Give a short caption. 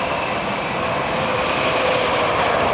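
Jet engines of a British Airways Airbus A380, four Rolls-Royce Trent 900s, rolling out on the runway after landing.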